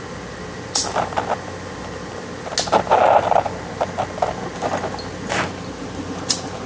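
Stündenglass gravity bong being turned over with a sharp click about half a second in, then water running through its glass globes, with a scattered run of small bubbling crackles and drips, busiest about two and a half seconds in, as the upper globe draws in smoke.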